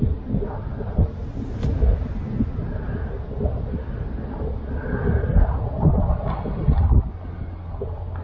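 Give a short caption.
Wind buffeting the microphone in low, irregular rumbles and thumps, with faint breathing.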